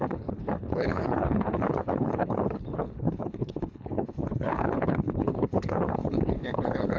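Wind buffeting the microphone, with indistinct voices of people talking nearby.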